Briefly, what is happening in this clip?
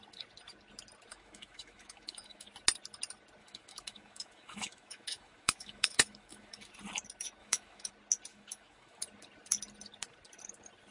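Metal spoon clinking and scraping against a bowl at irregular intervals, with wet chewing and slurping of cornflakes soaked in drinking yogurt.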